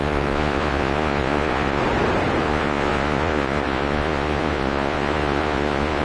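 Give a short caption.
Ocean surf breaking, heard as a steady, even rush of noise, with some wind on the microphone.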